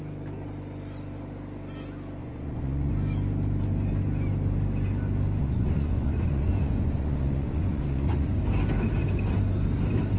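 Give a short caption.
Open-top Blackpool Boat tram 227 pulling away and running along the street track.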